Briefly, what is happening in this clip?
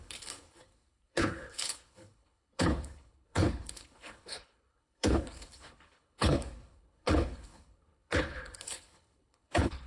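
Axe blows biting into the side of a log as it is hewn flat, splitting off chips.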